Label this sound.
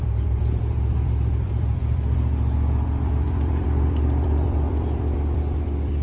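vehicle engine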